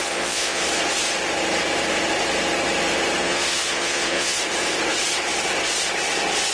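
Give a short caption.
Sandpaper on a long hand sanding block rubbed back and forth in quick, even strokes over cured Evercoat body filler on a steel truck cab roof. This is block-sanding the filler level to take out low and high spots.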